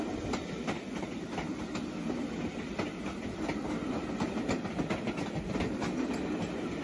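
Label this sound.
steam train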